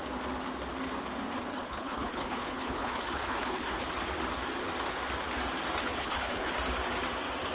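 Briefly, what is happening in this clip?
Model trains running on a layout, a Rio Grande passenger train among them: a steady rumble and clatter of small wheels rolling on the track.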